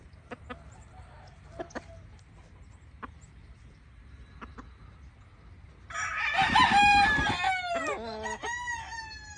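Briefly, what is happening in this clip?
Roosters crowing again and again, with shorter clucking calls between.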